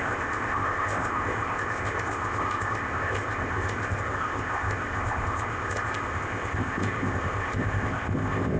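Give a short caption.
Air injector and mixer running in a water tank: a steady motor hum over a constant hiss, with scattered crackling clicks throughout.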